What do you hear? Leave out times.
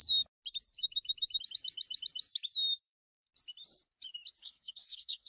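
European goldfinch singing: fast, high twittering phrases with rapid trilled runs, in several bursts separated by brief silences.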